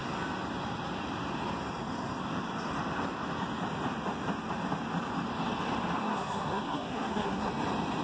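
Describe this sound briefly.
CSX freight train cars rolling past on the rails: a steady, continuous noise of steel wheels on track.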